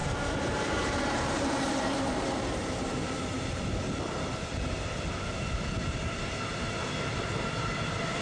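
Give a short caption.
Electric locomotive and a long train of bulk tank wagons passing close by.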